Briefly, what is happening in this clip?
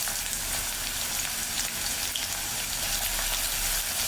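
Chopped onion and vegetables sizzling in hot oil in a pot.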